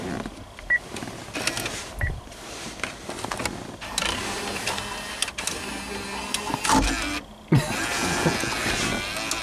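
The in-dash six-disc CD changer of a Pontiac Aztek loading a disc: a small motor whirs and the mechanism clicks several times, with a sharper click about seven seconds in.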